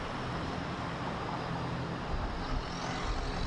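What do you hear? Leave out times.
Steady rumble of road traffic on the elevated expressway overhead, swelling a few times as heavier vehicles pass.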